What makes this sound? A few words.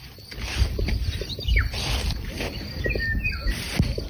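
cricket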